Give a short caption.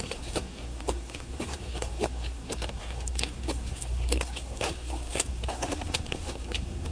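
Close-miked eating sounds: chewing and biting of rice, omelette and raw leafy greens eaten by hand, with many short crunches and mouth clicks.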